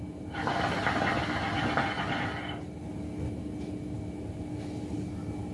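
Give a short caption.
Cocoyaya Mini Hoob hookah bubbling as smoke is drawn through its water base, in two pulls.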